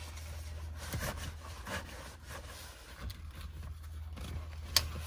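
Hands rubbing and scraping against the leather rear bench seat and the harness buckles as they are set in place, with small knocks and one sharp click about four and a half seconds in, over a steady low hum.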